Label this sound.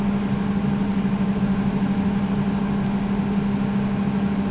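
machine hum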